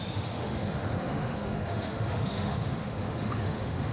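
Basketball being dribbled on a hardwood gym court, with voices of players and spectators in the large, echoing gym.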